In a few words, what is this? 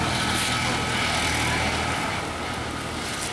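vehicle engine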